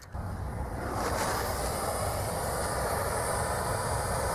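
Hand-held propane torch burning with a steady hiss, its flame heating the steering knuckle around a seized ball joint stud to free it. The hiss comes on within the first second and then holds steady.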